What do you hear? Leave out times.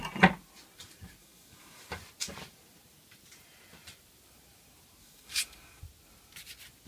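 Metal and wooden hand tools (a fret saw, bar clamps, a file, a hand-crank drill) being set down one by one on a workbench.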